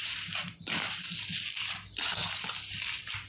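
Boiled potato mash with spices being squeezed and kneaded by hand in a steel plate: a run of squishing, crushing strokes with short breaks between them.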